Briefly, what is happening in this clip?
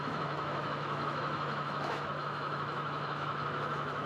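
Steady noise of a crowded exhibition hall over a constant low hum.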